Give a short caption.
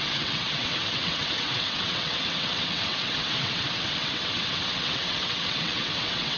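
Stream rushing over boulders in white-water rapids: a steady, unbroken rush of water.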